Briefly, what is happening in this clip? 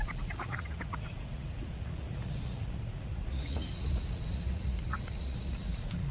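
Birds chirping.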